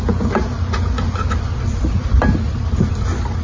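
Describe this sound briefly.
Honeybees buzzing in a steady hum from a package of bees.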